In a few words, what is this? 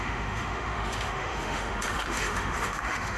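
car bonnet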